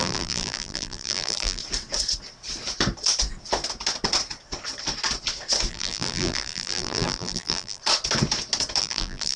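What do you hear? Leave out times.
Hambone body percussion: hands slapping the thighs and chest in quick, uneven slaps, with a faint high whine under it.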